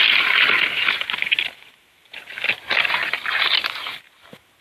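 Stiff pineapple leaves and dry grass rustling and crackling as someone pushes through the plants, in two spells with a short break between, the second stopping abruptly near the end.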